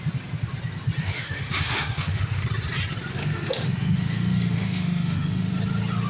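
Motorcycle engine running with a fast, low putter, which turns steadier and a little louder from about halfway through. A brief rush of noise comes about one and a half seconds in, and a click just after the middle.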